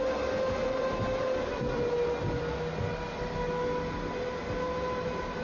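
HPE DL560 Gen10 rack server's cooling fans running fast, a steady rushing sound with a held whine on top. The fans have ramped up because all four CPUs are under full load from a rendering benchmark.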